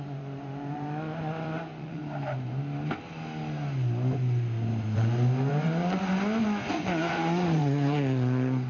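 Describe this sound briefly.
Peugeot 206 rally car engine revving hard, its pitch climbing and dropping again and again through gear changes and lifts for corners, with tyres scrabbling on loose gravel.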